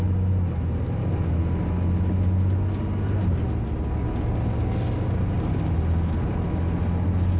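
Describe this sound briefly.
Engine of an Alexander ALX400 double-decker bus heard from the rear lower-deck seats while the bus is under way.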